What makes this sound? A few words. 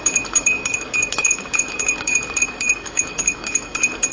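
spoon stirring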